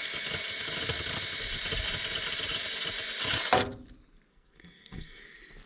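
Cordless drill spinning a threaded rod with a non-metal sweeping brush inside a stainless double-wall wood-stove flue: a steady motor whine that stops abruptly about three and a half seconds in.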